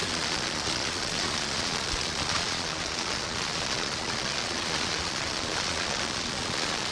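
Steady rushing of a waterfall: an even hiss of falling water that holds level throughout, with no distinct events.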